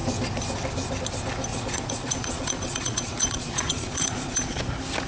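Light metallic clicks and clinks of a cam bearing installation tool's parts being handled: the driver head and centering cone on its aluminium bar. The clicks are many and irregular, starting about a second in.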